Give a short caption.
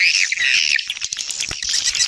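Swiftlet lure recording: a dense chorus of fast, twittering swiftlet chirps that goes on without a break, played to attract swiftlets to a nesting house.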